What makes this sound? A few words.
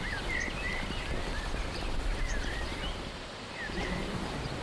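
birds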